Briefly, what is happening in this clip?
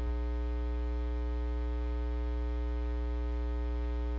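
Steady electrical mains hum with a dense buzz of evenly spaced overtones, unchanging throughout.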